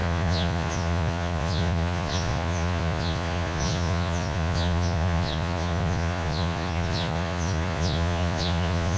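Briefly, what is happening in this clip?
Green bee-eaters calling.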